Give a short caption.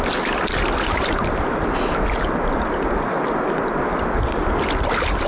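Steady rush of river current, with a few brief splashes as a rainbow trout is handled and unhooked in a landing net.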